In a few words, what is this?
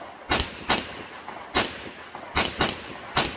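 carbine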